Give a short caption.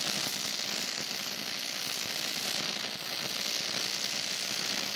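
Stick-welding arc of a 6010 electrode run on AC: a steady, harsh crackle and sizzle, throwing heavy spatter as the rod blows metal out of the molten pool.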